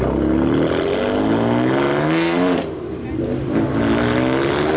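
Lowered BMW M4's twin-turbo straight-six accelerating hard away, its pitch climbing for about two and a half seconds before dropping off. A second rising engine climb follows near the end.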